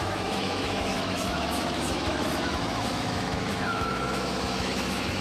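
John Deere 8R tractor's six-cylinder diesel engine running steadily at high load as it drags a pulling sled through mud.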